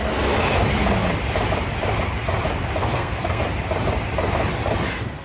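LNER Azuma high-speed electric train passing close by at speed: a loud rush of wheels and air with a rapid, regular clickety-clack of wheels over the track, falling away about four and a half seconds in as the train clears.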